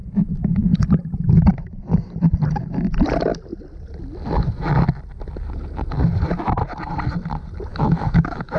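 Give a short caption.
Muffled sloshing, gurgling and splashing of sea water against a waterproof action camera as it is moved in and out of the surface, in uneven surges with sudden splashy spikes.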